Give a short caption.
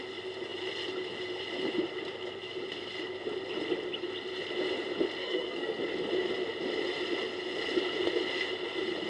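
African elephants wading and splashing through a shallow waterhole: irregular water splashes and sloshing over a steady background hum.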